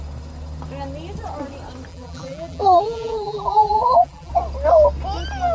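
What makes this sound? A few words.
car interior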